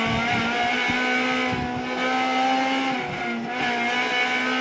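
Honda Civic N2 rally car's engine heard from inside the cabin, held at high, fairly steady revs with brief dips about two seconds in and again just past three seconds.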